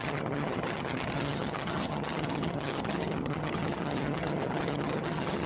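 Strong wind buffeting the microphone, a loud, unbroken rumble with rapid gusty fluctuations.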